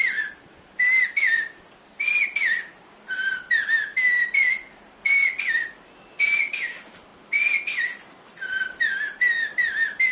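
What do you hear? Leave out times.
A man imitating a bird's call with his mouth.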